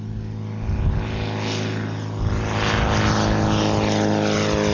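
Zenith STOL CH 750 light aircraft flying low past, its piston engine and propeller running at a steady note that grows louder over the first few seconds as it comes closer.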